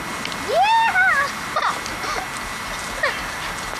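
A high-pitched wavering vocal call about a second in, rising and then wobbling, the loudest sound here, followed by a short sharp squeak and a fainter falling call.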